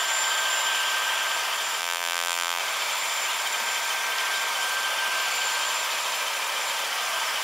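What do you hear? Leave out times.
Steady faint hiss of outdoor background noise, with a thin, high, steady whine running through it.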